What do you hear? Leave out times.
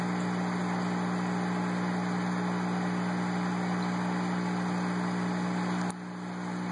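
Steady electrical hum from running aquarium equipment, under an even hiss of moving water and air bubbles.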